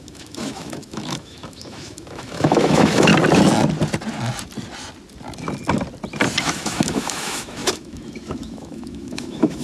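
Small wood fire crackling in a metal barbecue tray, with scattered sharp pops. About three seconds in there is a louder burst of rustling and scratching, and a little later a run of sharp clicks and knocks as firewood is handled.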